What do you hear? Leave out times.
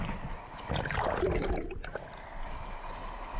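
Underwater sound of disturbed water and bubbles.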